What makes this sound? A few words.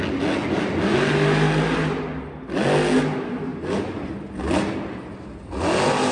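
monster truck engine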